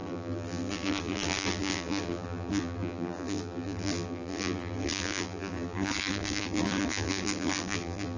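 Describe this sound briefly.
Foil coffee sachet crinkling and tearing as it is opened and emptied into a ceramic mug, with scattered small clicks and rustles, over a steady low hum.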